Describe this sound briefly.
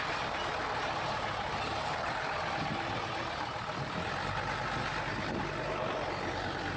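A small Komatsu bulldozer's diesel engine running steadily, with scattered clanks and knocks.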